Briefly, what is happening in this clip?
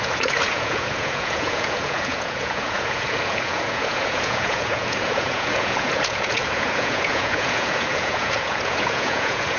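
Water in a stream running steadily.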